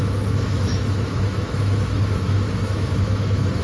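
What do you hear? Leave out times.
Gujiya deep-frying in hot oil in a steel kadhai: a steady sizzle over a steady low rumble, with a few light clicks of a slotted spoon against the pan.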